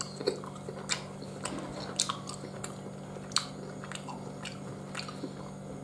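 A person chewing a soft, sticky piece of Turkish delight (lokum) with the mouth closed: irregular wet mouth clicks and smacks, a few each second.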